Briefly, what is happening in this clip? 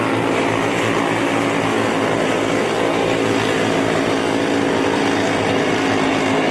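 A pack of junior sprint cars racing, their small engines running together in a steady, overlapping drone of several pitches that holds without a break.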